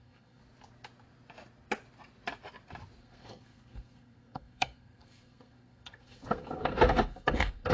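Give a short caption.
Hand-lever press setting rivets through a Kydex holster shell.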